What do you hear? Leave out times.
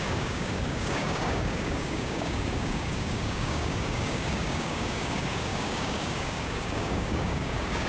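Heavy rain hissing steadily under rolling thunder.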